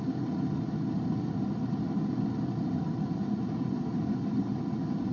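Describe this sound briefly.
Steady, unchanging mechanical drone of a running machine, a low hum with faint steady tones above it.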